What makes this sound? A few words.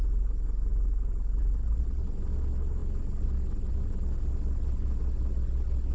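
engine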